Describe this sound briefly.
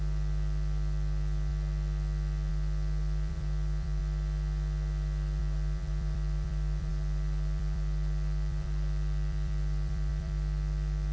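Steady electrical mains hum, a low hum with a ladder of fainter higher buzzing tones above it, unchanging throughout.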